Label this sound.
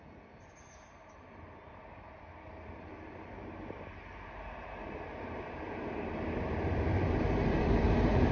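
diesel locomotive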